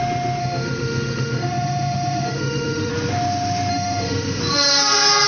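CC 206 diesel-electric locomotive approaching with a low engine rumble, under a two-note warning tone that alternates about once a second. About four and a half seconds in, the locomotive's multi-note horn starts and holds.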